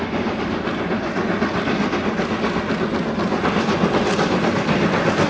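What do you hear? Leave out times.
German-built Class 52 2-10-0 steam locomotive working a passenger train under steam.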